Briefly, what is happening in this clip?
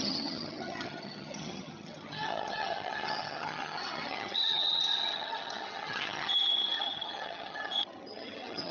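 Basketball game in a gymnasium: a basketball bouncing on the court and indistinct voices of players and spectators.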